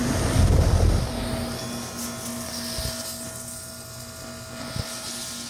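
2008 Goodman heat pump outdoor unit running with a steady mechanical hum, its coil heavily frozen over. A burst of low rumbling on the microphone about a second in, and two faint knocks later.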